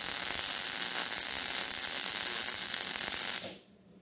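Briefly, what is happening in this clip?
Electric arc welding on heavy steel plate.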